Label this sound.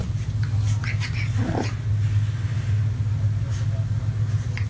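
dog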